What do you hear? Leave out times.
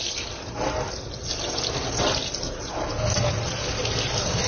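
Water running from a tap onto towels in a plastic basket in a sink, soaking them.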